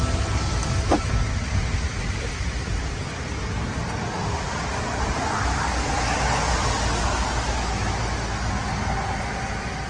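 Steady low rumble and hiss of outdoor background noise, swelling slightly a little past the middle.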